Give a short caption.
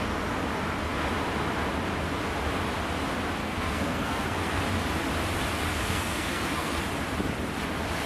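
Heavy storm surf breaking over rocks and against a harbour wall: a loud, steady rushing wash of water with no separate crashes standing out, and wind rumbling on the microphone underneath.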